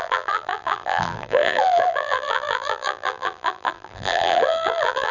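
Teenage girl laughing, with a short break about four seconds in.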